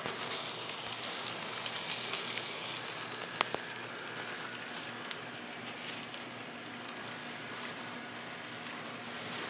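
N scale model passenger train running on track: a faint steady hiss of the motor and wheels rolling on the rails, with two sharp clicks, about three and five seconds in.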